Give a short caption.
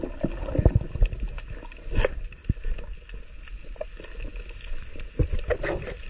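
Water gurgling and sloshing, with irregular muffled knocks and swells.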